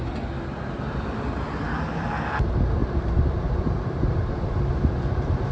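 Steady low vehicle rumble with road noise, as of moving through city traffic; the sound changes abruptly about two and a half seconds in.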